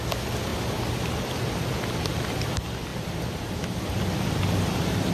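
Steady hiss of falling rain mixed with the rush of a flooded creek, with a few sharp raindrop ticks. A low steady hum grows stronger over the last second or two.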